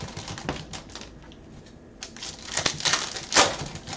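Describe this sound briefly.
Trading card pack being opened and handled: the wrapper crinkling and the cards clicking against each other, in several short spells of crackle and sharp clicks with quieter stretches between.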